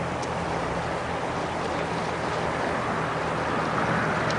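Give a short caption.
River water rushing over a stony bed in a steady hiss.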